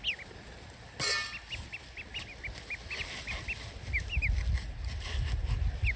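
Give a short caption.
Ducklings peeping: a steady scatter of short, high peeps.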